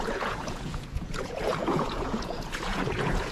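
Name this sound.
kayak paddle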